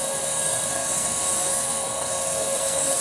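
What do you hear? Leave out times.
A steady machine whine over a constant hiss, holding the same pitch throughout.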